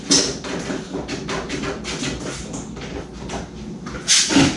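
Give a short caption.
Small clamps being handled and set on the edge of a foam-and-plywood boat hull.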